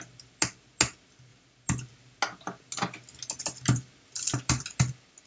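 Typing on a computer keyboard: an irregular run of individual keystrokes, a few scattered ones at first, then quicker clusters from about halfway through.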